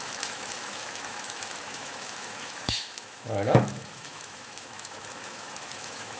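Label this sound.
sizzling pan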